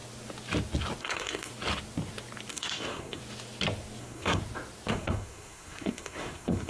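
Thick, fluffy cloud-cream slime being pressed, stretched and squished by hand, giving irregular crisp clicks and small pops, clustered at first and sparser later.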